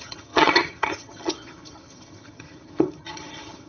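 Oversized tarot deck being overhand-shuffled: a quick flurry of cards slapping together about half a second in, a few lighter card clicks, then one sharp knock about three seconds in as the deck is set down square on a wooden table.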